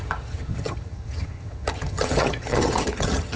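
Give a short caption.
Irregular crinkling and rustling from something being handled by hand, with scattered small clicks and soft knocks, in a small room.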